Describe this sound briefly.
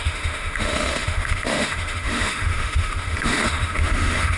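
Enduro dirt bike engine heard from the rider's helmet camera, revving up and down over and over as the throttle is worked on rough ground.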